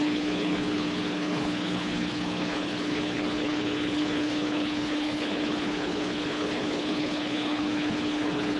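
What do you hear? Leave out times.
Steady hiss with a low hum of several held tones on the open shuttle air-to-ground radio channel, with no one transmitting.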